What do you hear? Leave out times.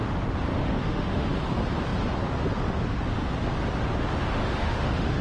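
Atlantic Ocean surf.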